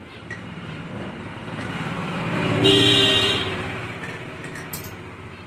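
A motor vehicle passing by, swelling to its loudest about three seconds in and then fading away.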